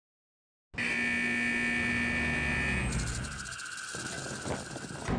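A loud, steady electric buzzing drone made of several held tones, starting about half a second in. A little after the middle it changes to a rapid, fine buzz. Near the end a loud burst of noise comes in.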